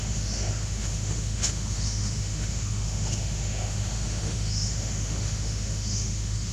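Outdoor forest ambience: a steady high-pitched insect drone with short rising chirps about once a second, over a low steady hum. A faint click sounds about one and a half seconds in.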